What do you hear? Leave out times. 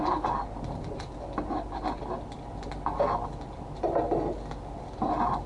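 Kitchen tongs clicking and scraping against a JML copper stone frying pan as pieces of Quorn are turned in the dry, unoiled pan.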